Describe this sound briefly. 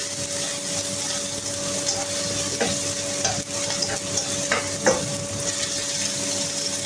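Food sizzling in a hot wok while a spatula stirs it.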